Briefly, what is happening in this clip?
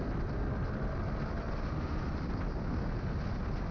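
Yamaha R15 V3 motorcycle engine pulling hard at speed under heavy wind noise on the microphone, its note rising and falling as the rider accelerates and eases off.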